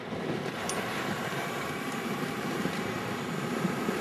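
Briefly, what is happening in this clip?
Wind buffeting the microphone of a moving electric bicycle, over the steady running of its small chain-drive motor and tyres on pavement.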